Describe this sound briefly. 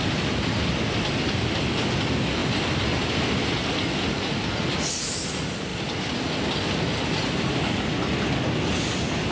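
R68A subway train running along an elevated track, a loud steady rumble of wheels on rail.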